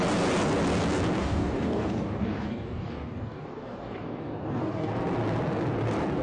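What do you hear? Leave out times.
Jet engine noise from an HAL Tejas fighter's GE F404 turbofan as the jet manoeuvres through an aerobatic display. The noise is loud throughout.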